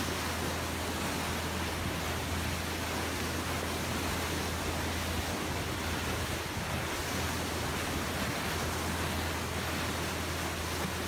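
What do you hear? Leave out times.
Seawater rushing and hissing in the bow wave of a moving boat, with wind buffeting the microphone and a steady low hum underneath.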